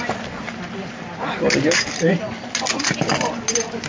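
A few sharp clicks and clacks: lead dive weights and the metal buckle of a nylon weight belt knocking on a concrete floor as the belt is laid down among the weights.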